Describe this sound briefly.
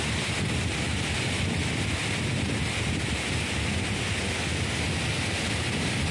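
Steady hiss of rain falling on wet paving.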